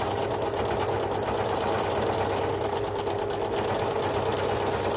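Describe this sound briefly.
Domestic sewing machine running steadily at speed, the needle stitching rapidly and evenly in free-motion mode with the feed dogs lowered.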